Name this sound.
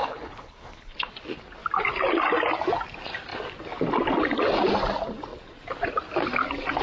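canoe paddle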